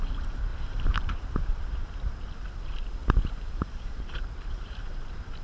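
Small waves lapping and slapping against the plastic hull of a sit-on-top kayak, with a few sharp slaps, the strongest about halfway through, over a steady low rumble of wind on the microphone.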